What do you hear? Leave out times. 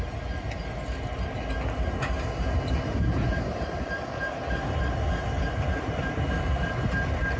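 Two Union Pacific diesel-electric locomotives rolling past at close range: engine rumble and steel wheels on the rails.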